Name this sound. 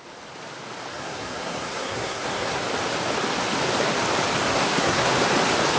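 stream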